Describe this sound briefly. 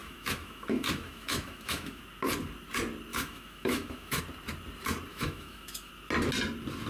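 Kitchen knife chopping garlic cloves on a wooden cutting board.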